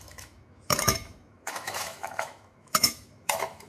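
Crushed ice tipped from a plastic tub into a tall glass, the pieces dropping in and clinking against the glass in several separate sharp clatters about a second apart.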